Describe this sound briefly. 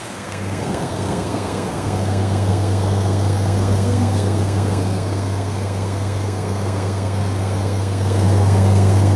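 GE R32 window air conditioner running in cool mode: its Gree compressor hums steadily under the rush of the condenser fan.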